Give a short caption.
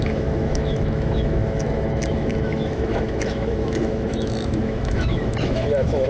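Steady hum of a distant boat engine across the lake.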